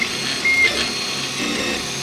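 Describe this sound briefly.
RepRap Prusa Mendel 3D printer's stepper motors whining as the print head and bed move.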